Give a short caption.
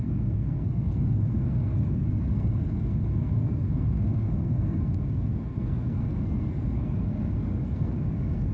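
Steady low rumble of a Boeing 737's engines and airflow heard inside the passenger cabin during final approach.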